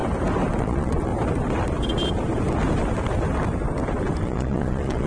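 Steady wind buffeting the microphone as it moves along a road at speed, a dense low rumble throughout. A short faint high tone sounds about one and a half seconds in.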